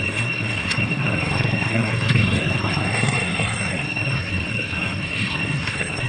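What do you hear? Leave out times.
Steady low background rumble, with a faint steady high-pitched whine and a few soft clicks.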